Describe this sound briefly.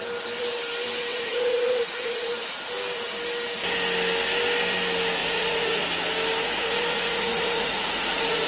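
Electric drill in a bench holder spinning a polishing wheel, its motor holding a steady whine that wavers and dips briefly as brass parts are pressed against the wheel, with the rasp of metal being buffed underneath.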